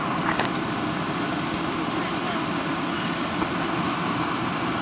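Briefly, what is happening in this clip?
Steady roar inside the cabin of a Boeing 737-700 airliner in flight, jet engine and airflow noise heard from a window seat over the wing. A few sharp clicks break through.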